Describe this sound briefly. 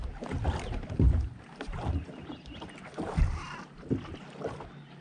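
Irregular thumps and knocks on a bass boat's deck.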